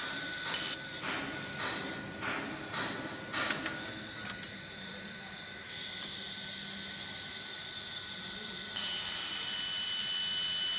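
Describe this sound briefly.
Handheld fiber laser welder running a continuous weld on stainless steel sheet.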